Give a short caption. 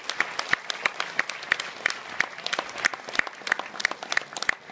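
Audience applauding.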